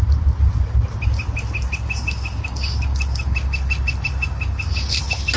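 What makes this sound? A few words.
bird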